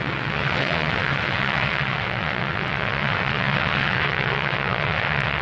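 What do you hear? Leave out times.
KLM Boeing 737's twin CFM56 jet engines on the landing rollout just after touchdown.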